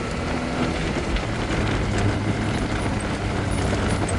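Side-by-side off-road vehicle's engine running steadily as it drives along a dirt trail, with a constant low hum and a few light knocks.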